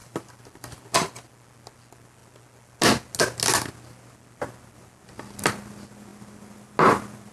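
Rubber loom bands clicking and snapping against a small plastic loom as they are looped over its pegs by hand: about ten scattered sharp snaps, the loudest about three and seven seconds in.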